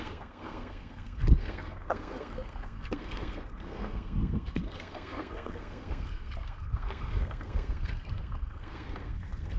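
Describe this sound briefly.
Water splashing and lapping around a stand-up paddleboard, with wind buffeting the microphone.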